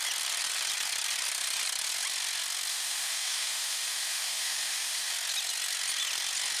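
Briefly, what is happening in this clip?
Steady rushing wind and rumble on a moving roller coaster, loud and even throughout.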